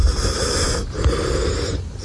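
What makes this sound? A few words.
breathing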